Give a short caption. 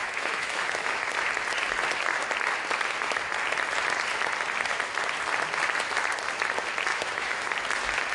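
Audience applauding in dense, steady clapping.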